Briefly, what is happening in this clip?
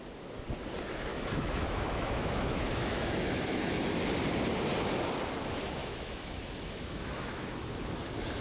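Ocean surf breaking and washing through the shallows, rising and easing as each wave comes in, with wind buffeting the microphone.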